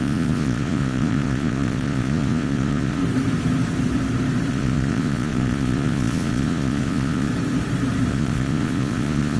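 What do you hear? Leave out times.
Steady hum of a kitchen range hood fan running over a covered wok, with mackerel frying under the lid.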